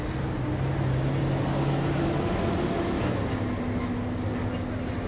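Loud, steady vehicle rumble with a low hum that shifts in pitch a little past halfway.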